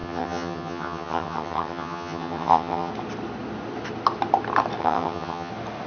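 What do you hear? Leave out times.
Labrador retriever puppies scampering and playing on a concrete floor: scattered light clicks, taps and scrapes of claws and a small plastic cup being knocked about, irregular and with no rhythm, over a steady background hum.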